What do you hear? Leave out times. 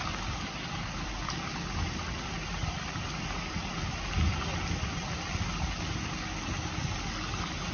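Lake fountain jets splashing steadily onto the water surface, an even hiss, with a low rumble underneath.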